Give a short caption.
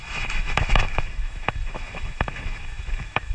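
Bicycle rattling as it rides over a rough street: irregular clicks and knocks over a steady low rumble.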